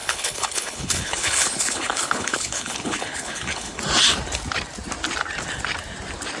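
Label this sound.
sheep hooves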